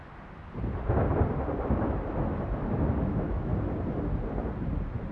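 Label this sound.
thunder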